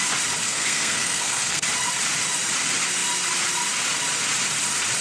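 Sawmill band saw running and cutting timber: a steady high hiss with a faint steady whine underneath, broken by a momentary dropout a little over one and a half seconds in.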